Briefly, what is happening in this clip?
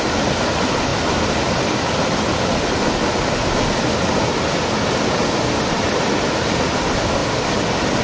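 Waterfall pouring over rock into a pool: a steady rush of falling water.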